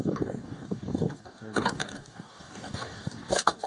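Mostly talking, broken by two sharp knocks: one about two seconds in and a louder one near the end.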